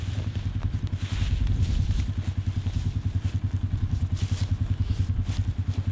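Vehicle engine idling with a steady, fast low throb, with brief swishes of footsteps through grass over it.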